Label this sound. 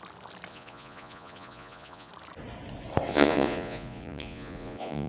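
liquid pouring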